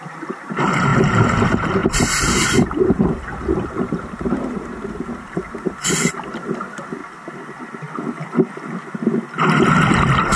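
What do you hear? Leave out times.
Scuba diver breathing through a regulator underwater, each breath bringing a burst of bubbling exhaust bubbles and a short hiss.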